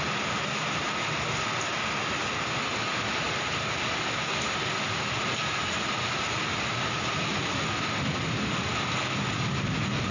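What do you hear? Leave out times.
Steady hiss of heavy rain.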